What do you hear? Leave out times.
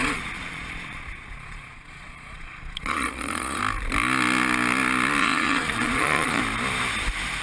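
Motocross bike's engine, heard from the bike itself, revving hard and easing off over and over, its pitch climbing and dropping with each burst of throttle through the track's turns and straights.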